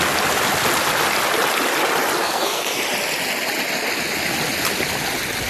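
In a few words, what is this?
stream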